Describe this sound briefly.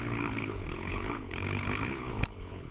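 Off-road motorcycle engine revving up and down as it is ridden.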